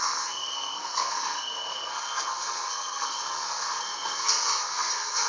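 Subway train door-closing warning beeps: a steady high beep about half a second long, repeating about once a second, the first three strong and later ones fainter, over a steady hiss. A bump about four seconds in as the sliding doors shut.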